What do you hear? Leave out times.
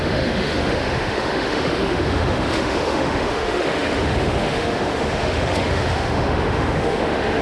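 Steady rush of water from a shallow, rocky creek riffle, mixed with wind buffeting the microphone.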